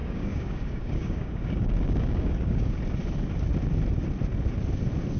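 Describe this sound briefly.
Wind rushing over an action camera's microphone in paraglider flight.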